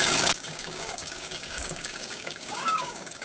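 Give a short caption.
Chicken wings deep-frying in hot cooking oil.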